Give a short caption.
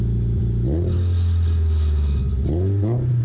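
Toyota 4A-GE 16-valve four-cylinder engine exhausting through headers and an HKS muffler held onto the tailpipe. It idles steadily.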